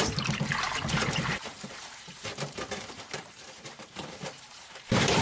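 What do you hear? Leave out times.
Tap water running into a stainless steel bowl of garlic chives while gloved hands swish and rub them in the water, washing soil off the roots.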